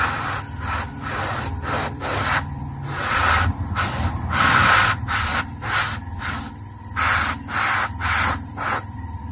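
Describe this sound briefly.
An airbrush spraying paint in short hissing pulses as its trigger is pulled back and released again and again.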